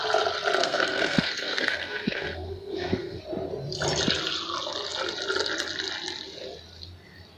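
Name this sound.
pouring liquid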